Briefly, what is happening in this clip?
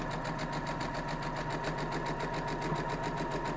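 Electric domestic sewing machine stitching a seam at a steady speed, a fast run of needle strokes over a steady motor whine.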